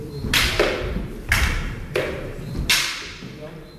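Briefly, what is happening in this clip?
Steel backswords clashing in a bout: about seven sharp blade strikes in irregular quick exchanges.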